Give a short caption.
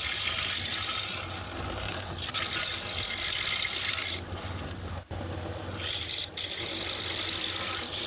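DeWalt scroll saw blade cutting through a wooden sign letter: a steady, loud rasping buzz of the blade's rapid up-and-down strokes through the wood.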